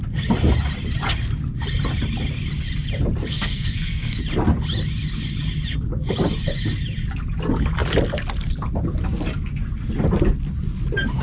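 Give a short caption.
Sounds aboard a small fishing boat: a steady low rumble with scattered knocks and clicks from gear and the hull.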